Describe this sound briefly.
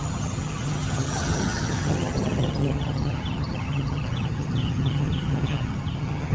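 Outdoor ambience.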